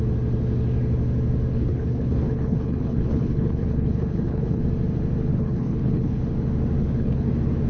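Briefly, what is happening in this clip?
Scania R500 truck's 13-litre six-cylinder diesel heard from inside the cab, pulling steadily under a 25-ton load with a low, even drone.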